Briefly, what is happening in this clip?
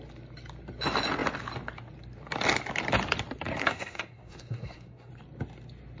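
Plastic food packets crinkling and rustling as they are handled and opened over a dinner plate, with scattered clicks and clinks of a utensil against the plate.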